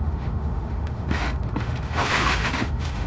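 Gritty scraping of an asphalt shingle being handled and slid over other shingles: a short scrape about a second in and a longer, louder one around two seconds in, over a steady low background rumble.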